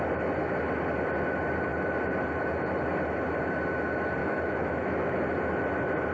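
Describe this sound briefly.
EMD SW1200RS diesel locomotive and its train running past.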